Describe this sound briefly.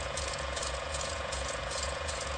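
Old film projector running, a steady mechanical clatter of rapid clicks with a regular pulsing beneath.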